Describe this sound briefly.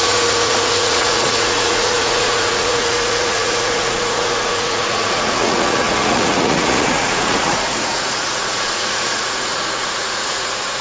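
Volvo EWR150E rail-road wheeled excavator running while its snow sweeper on the tiltrotator clears the track, with a steady hiss throughout.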